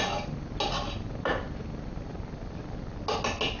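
A spatula scraping and knocking against a stand mixer's metal bowl as dough is scraped down the sides: three sharp knocks in the first second and a half, then a quick run of taps near the end.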